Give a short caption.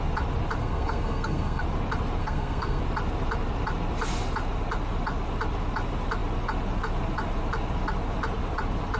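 Turn-signal or hazard-light flasher clicking steadily and evenly inside a stopped truck's cab, over the low hum of the idling engine.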